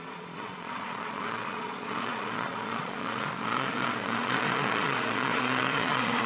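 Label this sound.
dirt bike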